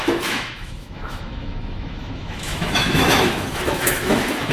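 Storm wind and rough sea aboard a rolling tanker: a constant low rumble under rushing surges of wind and breaking waves, loudest right at the start and again about two and a half seconds in.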